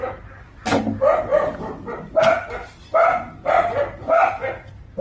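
A dog barking in a string of short barks. Two sharp knocks of a cleaver on a chopping board come about one second and two and a half seconds in.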